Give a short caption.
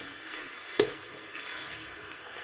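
A metal spatula scraping and knocking against the inside of an aluminium pressure cooker as raw mutton pieces are stirred into fried onions in oil, with a faint sizzle underneath.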